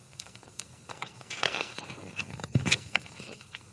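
A page of a large picture book being turned by hand: a few faint clicks and a papery rustle, loudest about three seconds in.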